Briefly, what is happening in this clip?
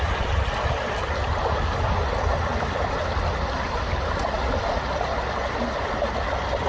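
Steady running water, like a small stream or trickle, with a low, uneven wind rumble on the microphone.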